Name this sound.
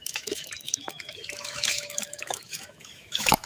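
water splashing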